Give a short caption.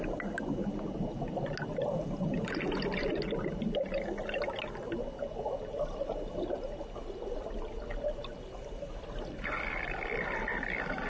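River water rushing and gurgling, heard from an underwater camera, with scattered sharp clicks.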